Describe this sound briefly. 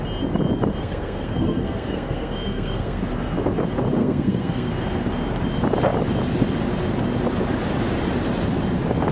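Wind buffeting the microphone over small surf breaking on a sandy beach, swelling louder now and then.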